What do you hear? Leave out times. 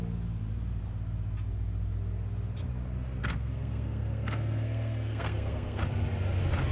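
Cars passing through a bend one after another, their engine notes rising and falling as they go by.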